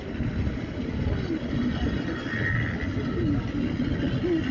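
Steady low rumble of the water-powered cliff railway car running along its steep rails, with a brief higher tone a little before the middle.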